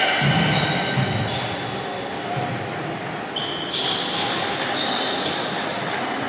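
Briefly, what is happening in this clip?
Table tennis balls striking bats and tables, a scatter of short sharp clicks and high pings ringing in a large hall, with faint voices in the background.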